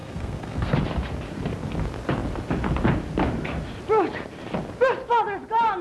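Irregular thuds and scuffling, then several short shouted exclamations in the last two seconds, over a steady soundtrack hiss.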